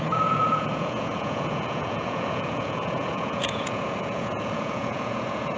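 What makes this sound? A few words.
school bus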